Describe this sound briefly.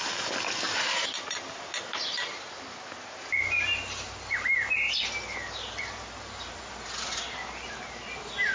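A songbird singing in three short bursts of quick rising and falling chirps, over a faint steady high tone.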